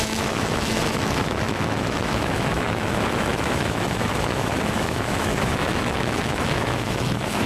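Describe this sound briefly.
Walkera QR X350 Pro quadcopter's brushless motors and propellers running steadily in flight, heard close up from the drone's own frame, their hum shifting slightly in pitch as the motors change speed, with wind rushing over the microphone.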